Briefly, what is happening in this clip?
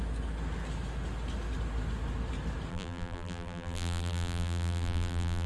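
Union Pacific diesel locomotives leading a heavy freight work train at slow speed, with a steady deep engine rumble.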